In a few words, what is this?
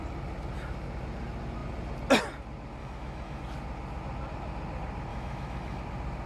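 bus engine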